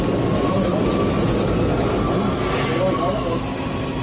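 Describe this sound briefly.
Wheat cleaning and grading machine running: a steady mechanical rattle from its shaking sieve and fan, with scattered sharp ticks.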